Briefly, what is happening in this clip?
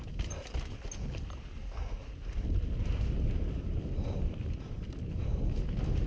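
Mountain bike descending a steep, sandy, rutted dirt trail at speed: a steady rumble of the tyres on the dirt, with many sharp clicks and knocks as the bike rattles over ruts and rocks.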